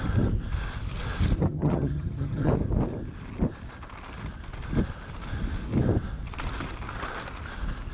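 Giant Reign full-suspension mountain bike descending a rough dirt trail: tyres rumbling over dirt and rocks, with wind on the microphone and a run of heavier thumps, about one a second, as the bike hits bumps.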